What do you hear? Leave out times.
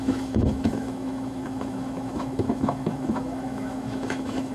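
A graphics card's cardboard retail box being handled and opened.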